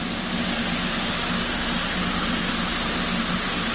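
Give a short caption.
Vibratory bowl polishing machine running, its load of polishing chips and alloy buckles and buttons churning in the bowl: a loud, steady rushing rattle over a constant hum.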